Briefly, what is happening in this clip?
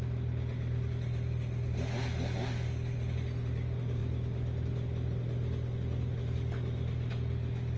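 An engine runs steadily throughout with a constant low hum.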